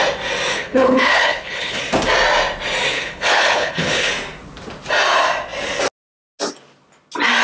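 A woman breathing hard during jump squats: loud, gasping breaths about once a second, with an occasional thud of feet landing on a mat. The sound cuts out completely about six seconds in, then comes back with one more heavy breath.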